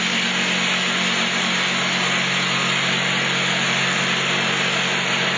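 Vibratory feeder running with a steady buzzing hum, a dense stream of candy pieces rattling and sliding along its stainless-steel tray.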